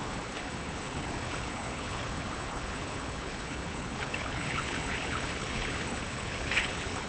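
Steady harbour ambience at night: an even hiss of wind and water with faint lapping, a few small splashes around the middle and one near the end. A faint thin high-pitched whine runs under it.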